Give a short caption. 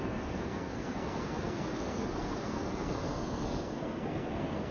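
Ocean surf breaking and washing up a sandy beach, the rush swelling and easing as each wave comes in, with wind on the microphone adding a steady rumble.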